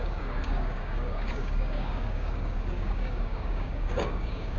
旗津區振興里, Kaohsiung City - In the small square
In the small square, Tourist, Hot weather, Birds